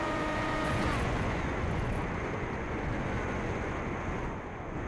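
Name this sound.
RC airplane motor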